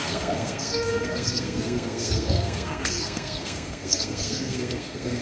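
A large knife scraping the scales off a tilapia on a wooden chopping block, with sharp scraping clicks and one dull thump near the middle. Birds chirp repeatedly in the background.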